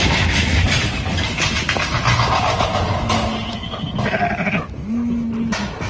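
A flock of Zwartbles sheep crowding and scuffling past, followed about halfway through by two low bleats, the second shorter.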